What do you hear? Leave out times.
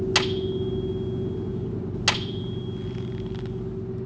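Water dripping from a kitchen faucet.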